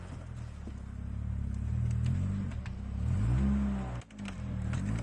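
Off-road vehicle engine revving up and falling back several times, with a few sharp knocks and clatter.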